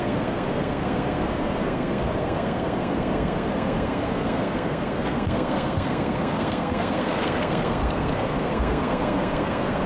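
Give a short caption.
River water rushing steadily.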